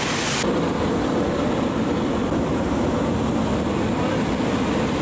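Hot air balloon's propane burner firing, a steady loud roar; the upper hiss dulls slightly under half a second in.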